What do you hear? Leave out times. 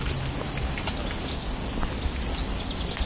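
Footsteps on a wet paved path, with small birds chirping now and then over a low steady background rumble.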